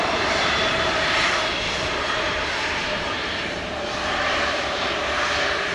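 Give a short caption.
Twin-turboprop engines of a Saab 340 cargo plane running steadily on approach and landing.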